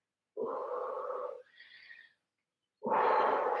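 A woman breathing out audibly through her voice for about a second while leaning forward into a seated wide-legged stretch, followed by a faint breathy sound. Near the end a second voiced breath out runs straight into speech.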